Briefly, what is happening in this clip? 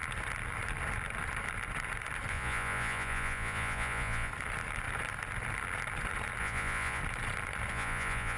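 Intermediate sprint car engine running steadily on a dirt oval, heard loud from the cockpit, with no big revs or lifts.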